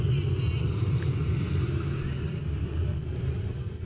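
Steady low rumble on the soundtrack of a projected video, played over the room's speakers; it drops away sharply right at the end as the video finishes.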